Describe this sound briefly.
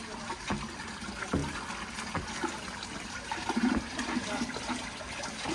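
Water trickling steadily from a small stone garden fountain into its basin.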